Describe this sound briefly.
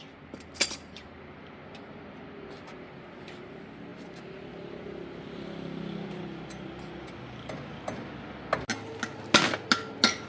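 Scattered knocks and clinks of hard objects.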